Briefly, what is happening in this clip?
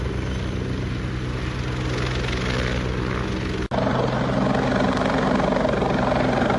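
Bell 430 helicopter's twin turbine engines and four-blade main rotor running steadily.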